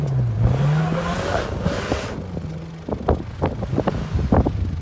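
Toyota Land Cruiser 80-series engine revving as it works through deep snow. The pitch dips and climbs again in the first second and a half, then fades. In the last couple of seconds there is a quick run of sharp knocks and crunches.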